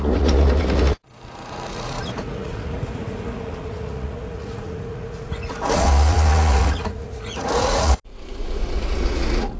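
Industrial single-needle lockstitch sewing machine running steadily as it stitches a seam along a fabric strap. It cuts off abruptly and starts again twice, about half a second in and about seven and a half seconds in, and it is louder for about a second around five and a half seconds in.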